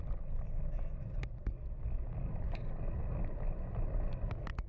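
Wind and road rumble on the microphone of a chest-mounted camera on a moving bicycle: a loud, steady low rumble, with a few sharp clicks, several close together near the end.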